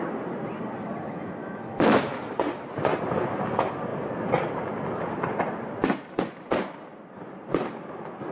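Aerial fireworks shells bursting in a string of about nine sharp booms. The first, about two seconds in, is the loudest, and the rest follow at irregular intervals of half a second to a second and a half.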